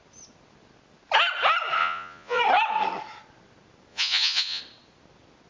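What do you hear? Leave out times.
Rat terrier barking in three loud outbursts.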